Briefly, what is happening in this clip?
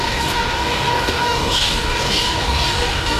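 Car assembly plant floor noise: a steady machinery din with a constant high-pitched hum, dotted with short clicks and clanks from work on the line.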